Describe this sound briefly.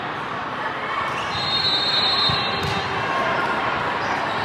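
Volleyball rally in a large, echoing hall: a few sharp smacks of the ball being hit over a steady din of players' and spectators' voices from many courts, with several brief high-pitched squeaking tones.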